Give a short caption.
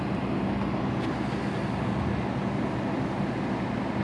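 Heavy rain falling steadily, an even hiss with a low steady hum beneath it and no thunder.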